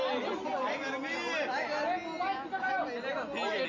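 Several people talking over one another: overlapping chatter of voices with no single clear speaker.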